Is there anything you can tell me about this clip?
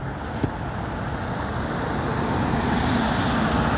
Soundscapes > Urban
cars driving past in rain
vehicle, car, engine